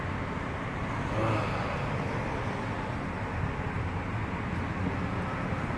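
Steady low rumble of road traffic, with a brief faint pitched sound about one and a half seconds in.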